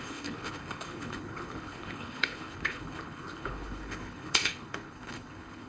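Scattered soft taps and clinks of a wooden spatula and a spoon against a glass jar as fried eggplant slices and tomato sauce are packed into it, with one louder knock about four and a half seconds in.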